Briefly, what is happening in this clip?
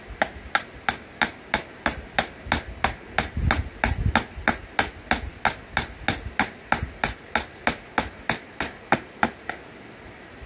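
A small hammer striking a tool set into a wooden spoon blank on a chopping block.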